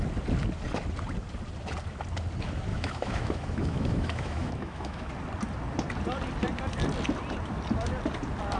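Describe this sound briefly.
Low, steady rumble of a boat's Volvo Penta 5.7 V8 inboard engine under way, with wind buffeting the microphone throughout.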